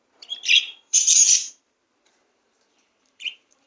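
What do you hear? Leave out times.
Budgerigars chirping in short, separate calls with pauses between them.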